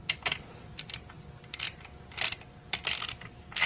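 Ratcheting wrench clicking in short, irregular runs while it runs a threaded plug into the aluminum case of a 42RE automatic transmission, tightening it until it stops.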